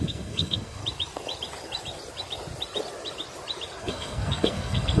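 A small bird repeating short, high chirps in quick pairs and threes, about two groups a second. Under it runs a low rumble of wind on the microphone, which swells near the end.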